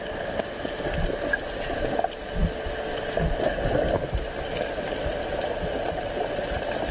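Water sloshing and bubbling around an underwater GoPro housing as a snorkeler swims near the surface, with a few soft low thumps from his strokes.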